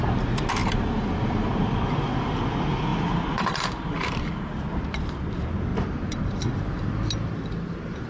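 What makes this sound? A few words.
brake shim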